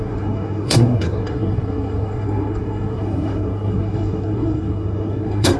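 Two sharp clicks, about a second in and again near the end, from hands and tools working the diverter valve inside a Vaillant boiler, over a steady low hum.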